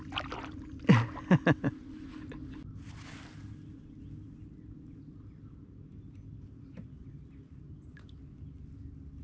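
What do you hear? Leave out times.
Kayak drifting on calm water: low wind rumble on the microphone, light water sloshing and faint ticks of gear against the hull.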